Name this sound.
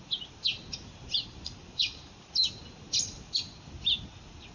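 sparrow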